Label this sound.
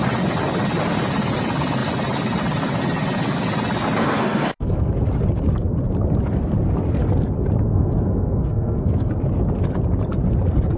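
helicopter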